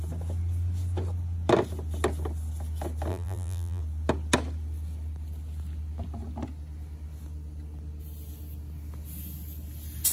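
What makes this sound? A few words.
spray gun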